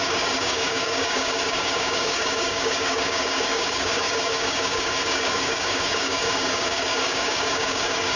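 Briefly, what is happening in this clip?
Water heating in a stainless steel pot on an electric hotplate, giving a steady, engine-like rumble and hiss with no change throughout.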